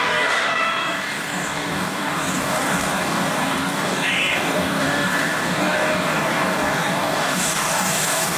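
Two-tone siren from a radio-controlled model fire truck's sound module, alternating steadily and stopping about a second in. After it comes an even background din, with a short tone about halfway through.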